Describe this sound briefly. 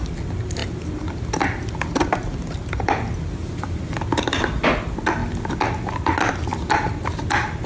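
A dog gnawing a water buffalo horn chew.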